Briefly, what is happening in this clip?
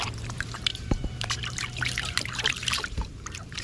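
Water splashing, sloshing and dripping in a metal basin as hands wash and lift out pieces of raw catfish, in irregular bursts.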